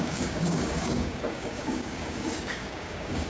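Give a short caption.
Cardboard shipping box being opened by hand.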